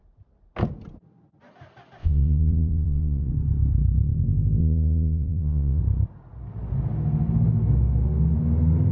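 Subaru Impreza WRX STI's turbocharged flat-four engine starting after a click and a short crank about two seconds in, then running loud with its pitch rising and falling as it revs. It drops out briefly near the middle and picks up again.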